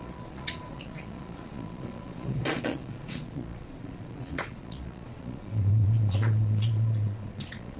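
Close-up eating sounds: scattered wet mouth clicks and smacks from chewing fried chicken and spaghetti, with light clicks of plastic forks. A low steady hum comes in twice, the louder one lasting about a second and a half a little past the middle.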